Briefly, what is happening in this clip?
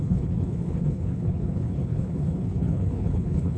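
Steady cabin noise inside an Airbus A319 airliner in flight: a deep rumble of airflow and the jet engines under the wing, with faint steady hum tones over it and a few faint clicks.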